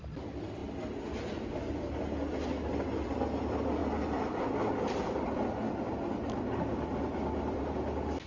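Metal shopping trolley rolling across a store floor, its wheels and wire basket rattling steadily, heard close up from inside the trolley. The rattle starts just after the beginning and stops suddenly near the end as the trolley halts.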